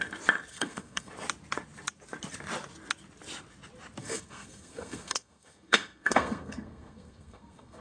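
A wirehaired pointer puppy biting and tugging at a cloth-wrapped wooden retrieving dummy on concrete: irregular clicks, knocks and scrapes of teeth, claws and the dummy, with a sharper knock about five and a half seconds in.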